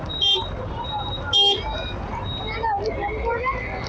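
Busy street crowd and traffic: scattered voices chatting over the low hum of passing motorbikes and auto-rickshaws, with two short, sharp, high-pitched bursts about half a second and one and a half seconds in.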